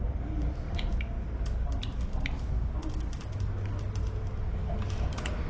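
Scattered light clicks and taps of small bicycle parts and tools being handled, over a steady low hum.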